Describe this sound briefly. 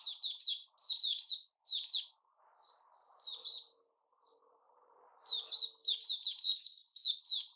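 Caged white-eye chirping.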